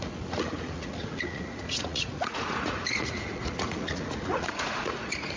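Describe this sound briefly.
Badminton rally.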